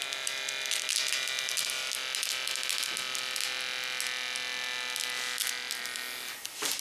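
Omron HEM-711 automatic blood pressure monitor's small air pump buzzing steadily as it inflates the arm cuff, with scattered clicks and rattles. The pump stops about six and a half seconds in, leaving a faint steady hiss.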